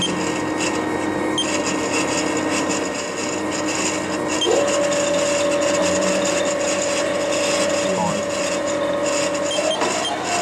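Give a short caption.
HAAS TL1 CNC lathe running.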